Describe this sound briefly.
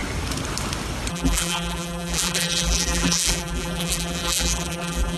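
Hand-peeling and eating scaly snake fruit: sharp clicks and crackly snaps of the scaly skin being broken and pulled off, with bites and chewing, in irregular short bursts.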